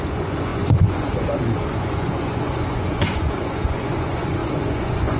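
Small hand tools being handled over a phone-repair bench: two sharp clicks, a loud one about half a second in and a weaker one about halfway through, over steady background noise.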